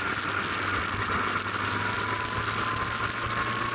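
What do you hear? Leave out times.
Formula RP1 single-seater race car at speed on track: its engine runs hard, and the pitch climbs in several slow sweeps as it accelerates. A steady rush of wind and road noise from the open cockpit runs under it.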